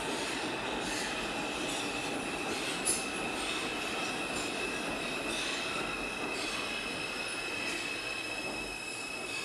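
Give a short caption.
A New York City Subway R142 train pulling into an underground station.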